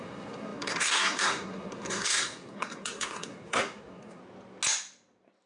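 Metallic clacks and clicks of an AR-15 worked by hand: the charging handle, a BCM Gunfighter with an oversized latch, is drawn back and the bolt carrier released, and the action is opened. It is a series of sharp clacks, the loudest about half a second in, halfway through, and near the end.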